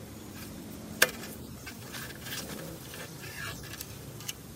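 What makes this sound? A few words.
dipstick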